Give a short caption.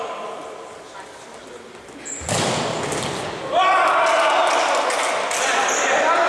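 Futsal ball play echoing in a sports hall.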